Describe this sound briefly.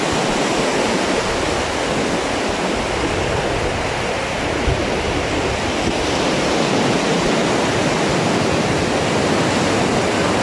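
Ocean surf breaking on the shore: a steady wash of wave noise that swells and eases slowly.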